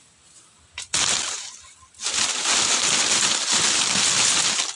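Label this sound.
dry leaves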